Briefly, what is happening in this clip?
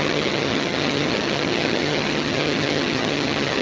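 Steady, even rushing of a waterfall plunging into a pool.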